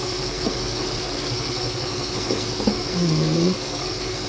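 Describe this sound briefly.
Embroidery machine stitching in the background, a steady mechanical hum with no change in pace.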